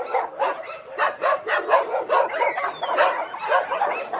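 A pack of dogs barking and yelping excitedly in a quick, overlapping stream, several calls a second: an excited greeting of a returning keeper.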